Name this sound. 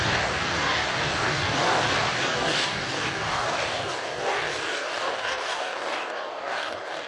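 jet engine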